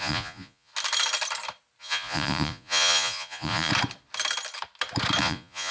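Sachs-Dolmar chainsaw's recoil starter rope pulled gently over and over, about six short pulls, each spinning the engine over with a fast low chugging and the starter's rattle. With the spark plug out, the engine turns freely while a few drops of oil are worked around a cylinder left dry by four years of storage.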